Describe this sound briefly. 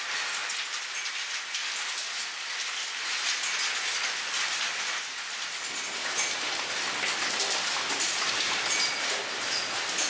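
Heavy hail with rain pelting the roof, gutter and window.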